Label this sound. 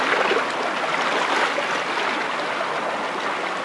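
ocean water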